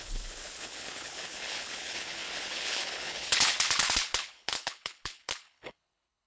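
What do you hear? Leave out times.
Lesli Vegas Volcano firework fountain burning with a loud, steady hiss of spraying sparks.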